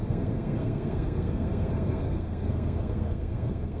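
Renault Mégane RS250's turbocharged 2.0-litre four-cylinder engine and tyre noise heard inside the cabin: a steady low drone while driving at an even pace.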